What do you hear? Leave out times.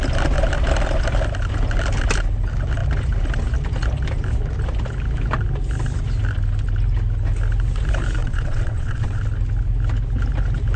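Off-road 4x4 SUV driving over a rough grassy track: a steady low rumble of engine and wind buffeting on the hood-mounted microphone.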